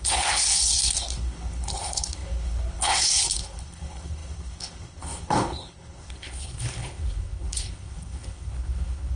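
Granular fertilizer being scooped and scattered into orchid pots: several short rattling, hissing bursts of pellets, with a sharp knock about five seconds in.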